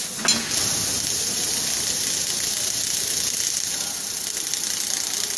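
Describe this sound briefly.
500 W fiber laser cutting head working 5.5 mm black steel plate: a steady sizzling hiss of the cut and its assist gas.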